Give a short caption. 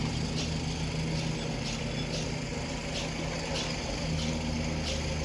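Diesel engine of an excavator running steadily at a building site.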